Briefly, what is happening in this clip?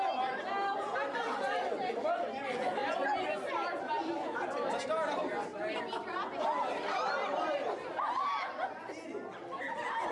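Crowd chatter: many people talking over one another in a large room.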